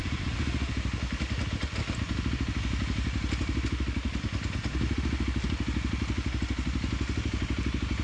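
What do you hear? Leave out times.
Small motorcycle engine running steadily while riding a rough dirt trail, with occasional thuds and rattles from the bike over the ground.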